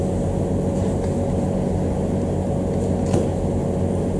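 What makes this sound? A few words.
room tone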